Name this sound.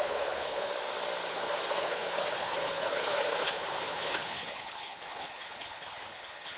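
car engine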